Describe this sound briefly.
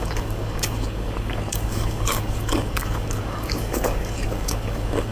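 Close-up chewing and biting of lamb intestine stuffed with meat: a steady run of small clicks and crunches of the mouth working through the casing. A steady low hum lies underneath.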